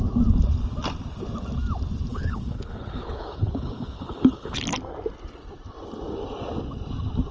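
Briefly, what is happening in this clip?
Water sloshing and gurgling around a camera held at and under the sea surface, with a low rumble.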